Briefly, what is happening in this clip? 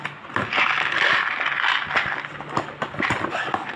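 Cardboard shipping box being handled and its flaps pulled open: irregular rustling, scraping and crackling of cardboard.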